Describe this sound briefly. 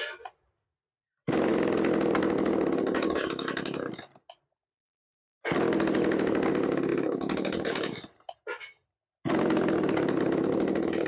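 Tanaka two-stroke chainsaw run at high revs in repeated bursts.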